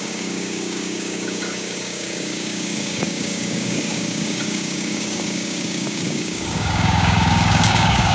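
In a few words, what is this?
sprayer engine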